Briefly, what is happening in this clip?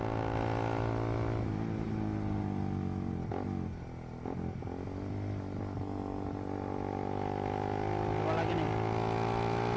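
Suzuki GSX motorcycle engine breathing through a short Pro Liner aftermarket exhaust under hard acceleration.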